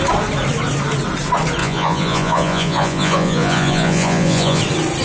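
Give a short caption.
Domestic chickens clucking.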